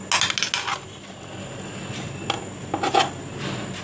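Metal spoon clinking and scraping against a bowl as boiled black-eyed peas are scooped and tipped out: a quick run of clicks about half a second in, then a few softer taps later.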